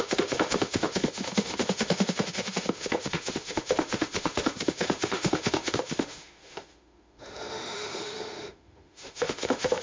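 Squirrel pieces being shaken in cornmeal coating inside a lidded glass food container: fast, continuous rattling and knocking for several seconds, a pause, then a shorter burst of shaking near the end.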